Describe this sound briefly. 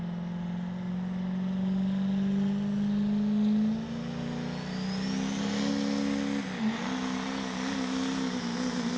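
Pro stock diesel pickup truck engine running hard at a steady pitch.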